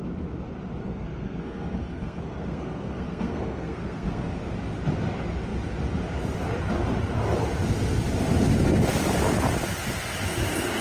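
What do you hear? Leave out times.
Yokohama Municipal Subway Blue Line train coming out of the tunnel and pulling into the station.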